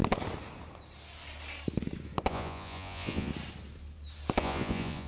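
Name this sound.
fireworks cake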